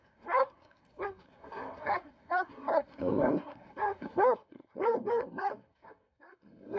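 Young Turkish shepherd dog on a leash giving a rapid run of short, high yelping barks, about three a second, loud and close, with a rougher noisy stretch about halfway through. It is worked up and straining, wearing itself out.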